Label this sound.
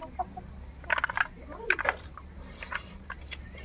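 chicken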